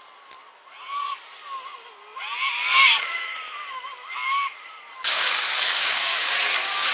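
Several short squeals that rise and fall, from an unclear source, over a faint night background. About two thirds of the way in, it cuts abruptly to the loud, steady noise of passing road traffic.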